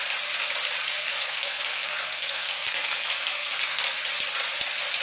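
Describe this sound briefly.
Small electric motor of a remote-control toy whirring steadily.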